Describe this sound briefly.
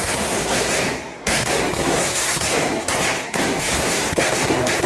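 Consumer fireworks cake firing shell after shell in rapid succession. Launch bangs and aerial bursts crackle almost without a break.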